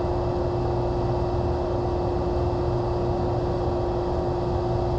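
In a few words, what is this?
jointer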